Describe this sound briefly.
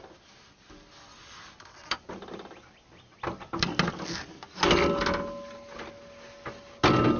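Knocks, bumps and rubbing of a Mahindra 5555 tractor's plastic front grille housing as it is worked loose by hand and lifted off its mounts. A few separate knocks come first.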